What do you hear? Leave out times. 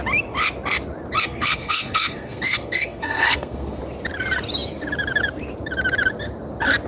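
Rainbow lorikeets calling: a rapid, almost continuous string of short, shrill screeches.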